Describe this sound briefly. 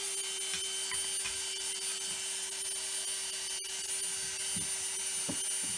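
Clicks and knocks of small carburettor parts being handled.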